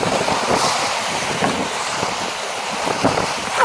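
Wind buffeting the microphone over small waves washing against shore rocks, with a brief high-pitched call near the end.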